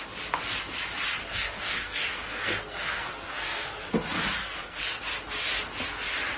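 Rhythmic scrubbing strokes on a hard surface, about two a second, with a light knock about three and a half seconds in.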